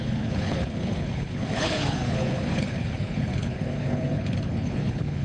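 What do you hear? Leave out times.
Steady rumble of road traffic, with a few engine notes rising and falling in pitch as vehicles pass.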